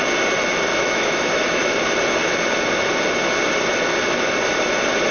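Corded hot air rework station blowing steadily, a rushing air sound with a steady high whine over it, while it heats a laptop motherboard MOSFET to desolder it.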